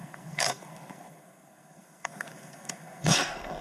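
Shotgun shots: a sharp crack just under a second in, then a loud blast about three seconds in that echoes away, and another loud blast right at the end.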